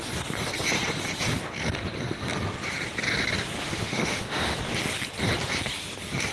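Board duster rubbing across a chalkboard as it is wiped clean, an uneven scrubbing with scattered light knocks.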